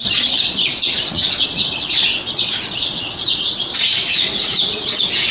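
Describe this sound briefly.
A flock of two-week-old chicks peeping, many high, rapid cheeps overlapping.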